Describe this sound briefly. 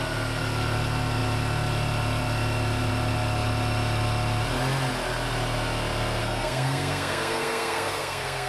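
Hand-held electric power tool working the rim of a plastic barrel.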